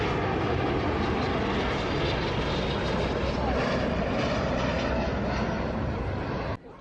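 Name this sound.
engine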